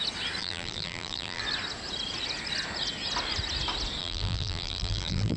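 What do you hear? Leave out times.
Many birds calling in quick, overlapping chirps, a dense outdoor chorus.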